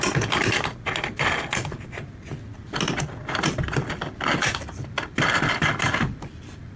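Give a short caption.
Bare aluminum screen-printing frame knocking and clicking against the metal clamps of a screen printing press as it is fitted and the clamp knobs are turned: irregular clusters of sharp clicks and knocks with short pauses between them.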